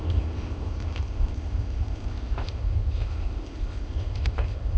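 Riding a bicycle: steady low wind rumble on the handlebar-mounted camera's microphone, with a few light clicks and rattles from the bike.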